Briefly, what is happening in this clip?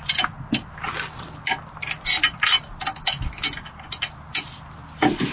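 Irregular metal clicks and clinks of bolts and hardware being handled and fitted on a steel hitch-mounted bike rack.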